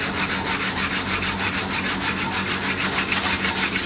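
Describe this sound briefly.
Brush scrubbing a rusty steel karambit blade with rapid back-and-forth strokes. It runs in two long bouts.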